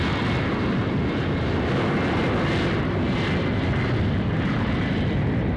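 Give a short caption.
Embraer E190's twin turbofan engines spooling up for take-off.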